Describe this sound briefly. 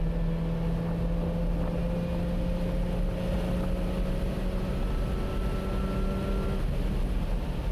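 Car engine pulling hard through a race-track lap, heard from inside the car over wind and road noise.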